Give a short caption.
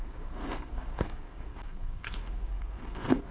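Soft, crumbly ice being bitten and crunched close to a clip-on microphone, in dense irregular crackles, with a metal spoon scraping and scooping in a plastic tub. A steady low hum runs underneath.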